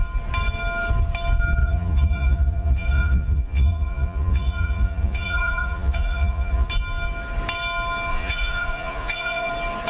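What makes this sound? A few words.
locomotive bell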